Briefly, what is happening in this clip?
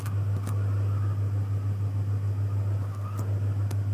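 Hot air rework gun blowing while a MOSFET is soldered onto a motherboard: a steady low hum with air noise.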